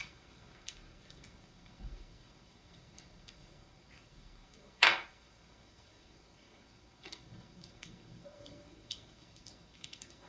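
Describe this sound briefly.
Scattered light clicks and clatters of plastic Lego pieces being handled and fitted together.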